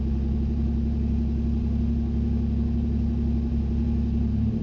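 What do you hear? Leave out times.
Turbocharged Toyota 1JZ VVTi inline-six, swapped into a Nissan 240SX, heard from inside the cabin. It runs steadily.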